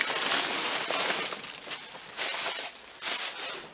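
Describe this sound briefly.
Rummaging by hand through a dumpster's discarded contents: plastic and packaging rustling and crackling, with small items knocking and clattering.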